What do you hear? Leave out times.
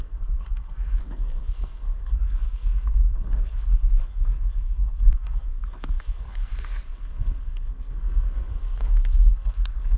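Windsurf board gliding slowly over light chop, water splashing and hissing at the bow, with occasional small slaps against the hull. A steady low rumble of wind on the microphone runs underneath.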